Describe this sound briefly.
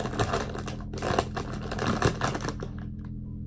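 Plastic Ruffles crisp bag crinkling loudly as it is handled and torn open.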